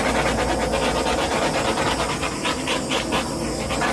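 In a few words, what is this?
dog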